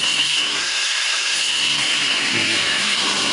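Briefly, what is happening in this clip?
Angle grinder cutting a piece of steel down by about a quarter inch: a steady loud hiss of disc on metal, the motor's pitch sagging and recovering as the disc bites.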